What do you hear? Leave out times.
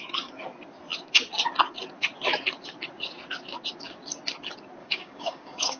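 Close-miked chewing and wet mouth smacks and clicks as a long, chewy strip of latiao, a spicy gluten snack, is drawn into the mouth and chewed.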